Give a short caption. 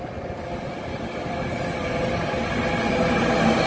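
Passenger trains running past close by.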